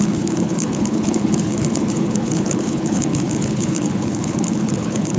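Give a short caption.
Steady road and engine noise inside a moving car's cabin, with a light, constant rattle over it.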